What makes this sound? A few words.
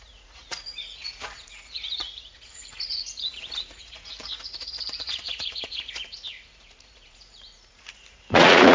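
shotgun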